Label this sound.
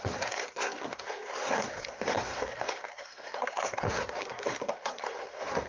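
cardboard box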